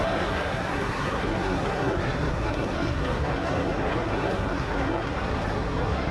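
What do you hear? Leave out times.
Engines of a 1977 Gleaner M2 combine and an Allis-Chalmers tractor running under heavy load as the tractor pulls the stuck combine out of the mud.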